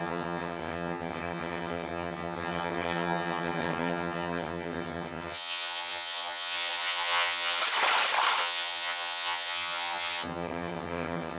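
Sea waves washing against a rocky shore, with wind rumbling on the microphone. About five and a half seconds in, the low rumble cuts out abruptly for some five seconds, leaving a high hiss, then comes back.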